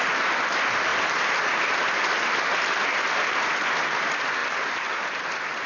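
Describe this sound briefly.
Theatre audience applauding steadily.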